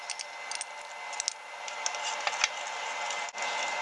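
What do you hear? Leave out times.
A metal spoon stirring soup in a stainless steel saucepan.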